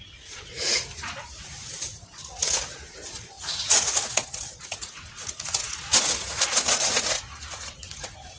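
Black plastic net rustling and crinkling as it is spread out and smoothed by hand over a gravel bed, in several bursts, the longest about three and a half seconds in and again between six and seven and a half seconds in.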